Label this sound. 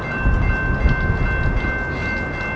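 crossing bell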